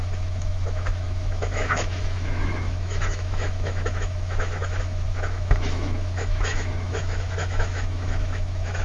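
Lamy Studio fountain pen with a 14K gold oblique medium nib writing cursive on Clairefontaine 90 gsm paper: faint, irregular strokes of the nib on the paper, over a steady low hum.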